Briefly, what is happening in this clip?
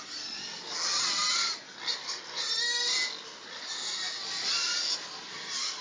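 A pen of young pigs squealing and grunting.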